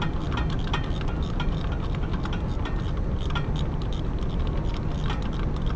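Ratchet wrench on a long extension clicking in quick, uneven runs as a mounting nut is worked loose, over a steady low hum.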